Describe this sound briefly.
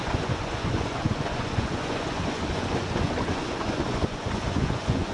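Four-by-four pushing through shallow floodwater on a trail: a steady rush of splashing water mixed with wind buffeting the hood-mounted camera's microphone.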